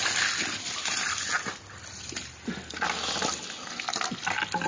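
Water gushing from the open end of a black poly water pipe, falling away about two seconds in as the pipe is pushed into a blue plastic compression fitting. After that come scattered clicks and knocks of the plastic fittings being handled and fitted together.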